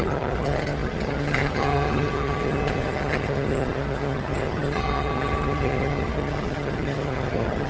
Seminární zahrada, Horní, Horní Brána, Český Krumlov, Czechia - Night Bells in Český Krumlov
Recording of bells from observation platfrom/view point Seminární zahrada.